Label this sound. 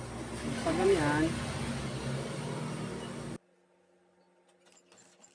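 sewing machine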